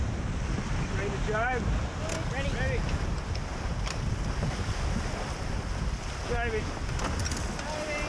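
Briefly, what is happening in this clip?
Wind buffeting the microphone over water rushing past a racing sailboat's hull, with faint crew voices underneath.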